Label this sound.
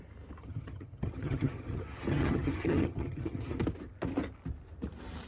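cardboard box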